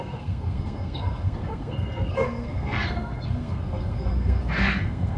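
Chickens clucking, with two louder short calls about three seconds in and again near the end, over a low steady rumble.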